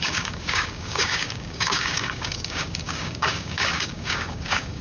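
A metal fork stirring and scraping dry flour and mashed sweet potato in a stainless steel tray: a run of irregular scratchy strokes with sharp clicks where the fork meets the metal.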